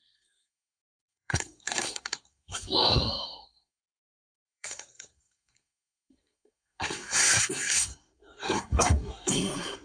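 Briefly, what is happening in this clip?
Short, irregular bursts of rustling and knocking as a person shifts about on a car's front seat and climbs down into the footwell, with bumps against the seat, dash and floor, and gaps of silence between.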